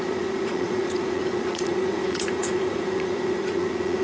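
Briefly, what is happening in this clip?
Steady hum of a desktop computer.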